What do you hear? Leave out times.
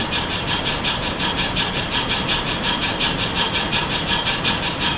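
Model steam train running past, making a quick, steady rhythmic rasping chuff.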